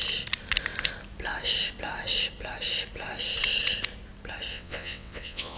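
Close, soft whispering in short repeated hissy bursts, with a few light clicks about half a second in and again around three and a half seconds in.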